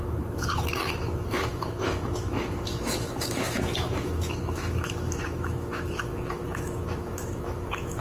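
Crunching and chewing of dill pickle potato chips: an irregular run of crisp crunches, close up, over a steady low hum.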